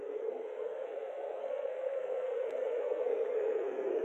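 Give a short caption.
A steady rushing noise, a sound-design swell in the soundtrack, growing gradually louder with its pitch sinking slightly.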